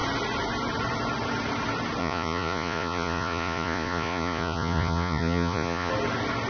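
Takisawa LA 250 CNC lathe running: a steady electrical hum and servo whine as the tool turret and slides move, with a brief swell in a low hum about four and a half seconds in.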